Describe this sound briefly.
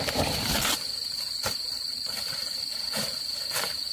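Insects trilling steadily at one high pitch.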